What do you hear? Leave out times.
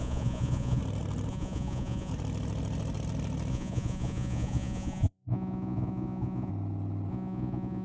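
Twin-turbo engine of a Force F21 ski race boat idling steadily.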